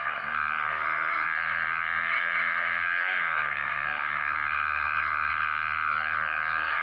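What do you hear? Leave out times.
SYM XS125-K motorcycle's single-cylinder engine under way.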